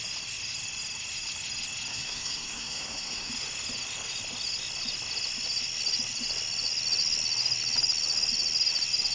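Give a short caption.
Crickets and other insects chirping steadily in a chorus.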